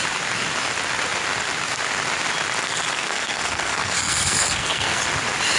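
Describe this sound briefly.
Heavy rain falling steadily on a road, an even hiss.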